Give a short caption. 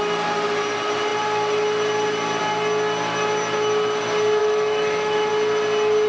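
Steady whine over a rushing hiss from a running vacuum-type machine, unchanging in pitch and level.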